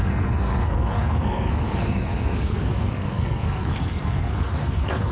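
Insects singing a steady, high, even drone over a low outdoor background. A little before the end it cuts off suddenly and a louder, lower background takes its place.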